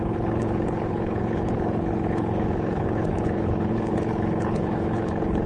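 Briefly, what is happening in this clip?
Honda VTX 1300R V-twin running through Hard Krome K2 pipes fitted with Michael's Resonators baffles, pulling up through the gears.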